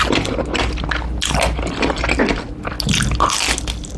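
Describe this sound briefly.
Close-miked chewing and crunching of food: wet mouth clicks and crisp bites, as crispy fried pork (guobaorou) and saucy jajang are eaten.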